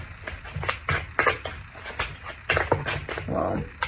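Tarot deck being shuffled by hand: a run of short, irregular card taps and flicks.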